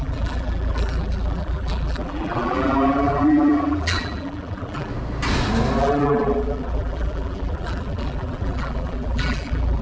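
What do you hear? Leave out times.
Several beef cows mooing over and over, their calls often overlapping, with occasional short sharp knocks.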